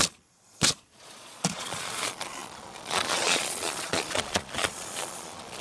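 Two sharp shots from a pneumatic coil roofing nailer about half a second apart, driving nails through asphalt shingles. After that comes the scraping and rustling of gritty asphalt shingles being slid and pressed into place on the roof, with small clicks.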